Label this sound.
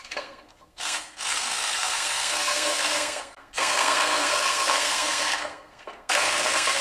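power drill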